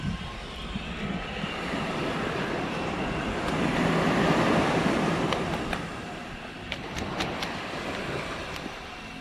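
Surf washing on the shore and wind buffeting the microphone, swelling to a peak about three and a half to four and a half seconds in, with a few faint clicks in the second half.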